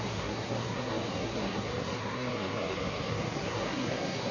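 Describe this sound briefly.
Small waterfall pouring over rock into a pool: a steady, even rush of water.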